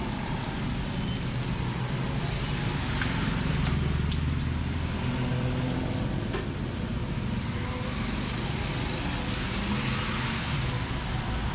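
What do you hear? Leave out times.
Steady low rumble of motor-vehicle engines and road traffic.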